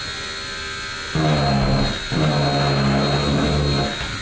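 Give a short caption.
Corded Dremel Stylo pen-style rotary tool, set on low speed, carving grain lines into a Bondo patch on a masonite door.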